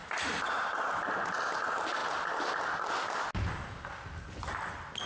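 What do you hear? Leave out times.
Table tennis rallies: the ball is struck back and forth, with sharp clicks on the bats and bounces on the table, each with a short high ping. Between rallies there are stretches of a louder, even noise.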